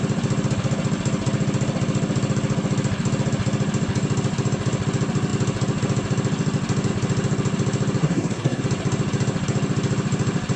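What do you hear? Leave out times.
Drift cart's small go-kart engine idling steadily with a fast, even putter.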